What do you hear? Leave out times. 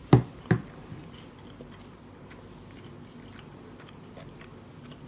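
A person chewing a mouthful of cheeseburger.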